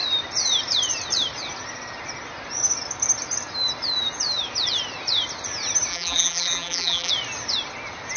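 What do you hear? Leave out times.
A chorus of small birds singing: many quick, high chirps, each falling in pitch, overlapping almost without a break over a steady low hiss.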